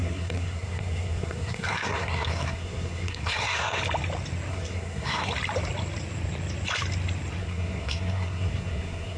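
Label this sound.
water splashing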